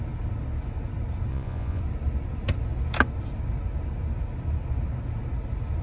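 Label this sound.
car engine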